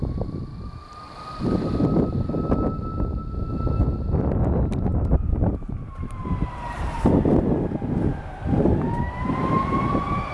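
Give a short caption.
An emergency vehicle's siren wails, its pitch slowly rising, falling and rising again, over a low traffic rumble.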